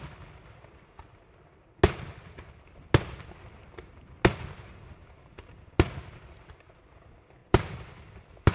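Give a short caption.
Daytime fireworks.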